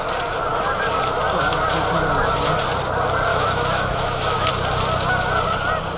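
A large flock of geese flying overhead, many birds honking at once in a steady, dense chorus.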